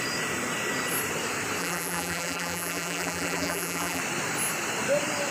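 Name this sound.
cricket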